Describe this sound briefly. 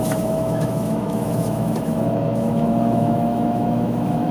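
500 series Shinkansen accelerating, heard inside the passenger car: the electric traction drive's whine rises steadily in pitch over the wheel and running noise. The whine drops back and climbs again a couple of times as the train picks up speed in a tunnel.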